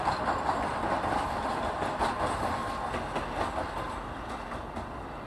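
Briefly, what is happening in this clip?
Two coupled diesel locomotives, a 2TE116 and a TEP70, running light past.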